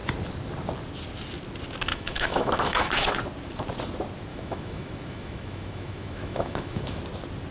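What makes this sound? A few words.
paper pages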